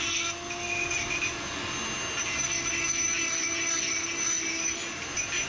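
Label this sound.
rotary tool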